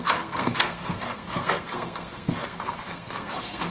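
A baby bouncing in a Jolly Jumper doorway bouncer: a run of soft, irregular taps and knocks, a few a second, from the feet striking the floor and the bouncer moving.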